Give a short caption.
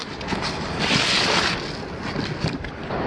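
Wind buffeting the microphone over a steady wash of sea surf on rocks.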